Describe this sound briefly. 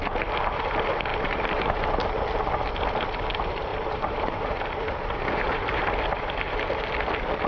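Tyres rolling steadily over a gravel road, a continuous dense gritty noise with a low rumble and no breaks.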